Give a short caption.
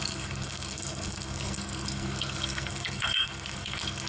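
Sankara (red snapper) pieces shallow-frying in sesame oil on an iron dosa griddle: a steady sizzle with scattered crackles and pops, and the scrape of a metal dosa spatula turning and lifting the fish. The sizzle has settled.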